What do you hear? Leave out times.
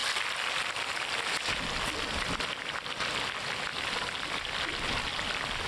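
Hot oil sizzling and crackling loudly as marinated chicken pieces are lowered into the pan one by one to deep-fry.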